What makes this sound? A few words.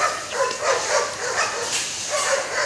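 dog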